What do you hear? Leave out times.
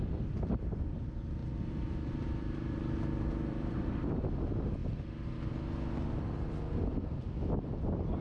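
Diesel tractor engine idling steadily, with wind buffeting the microphone.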